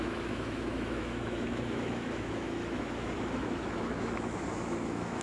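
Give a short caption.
A motorboat's outboard motor running steadily underway, with water rushing past the hull and wind noise on the microphone.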